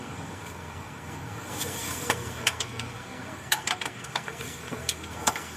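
Irregular sharp metallic clicks and clinks of a hand wrench working bolts at the propeller shaft and transmission under the car, over a low steady hum. The clicks come mostly in the second half.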